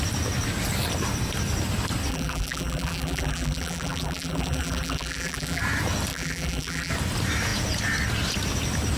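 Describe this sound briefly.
Outdoor ambience of birds.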